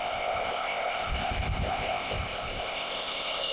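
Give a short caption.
Electric drill spinning a Best Harvest half-inch drill-type hay sampler probe into a round hay bale to cut a core sample. The motor whines steadily under load.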